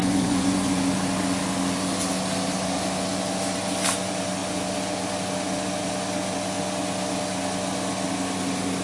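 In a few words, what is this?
welding machine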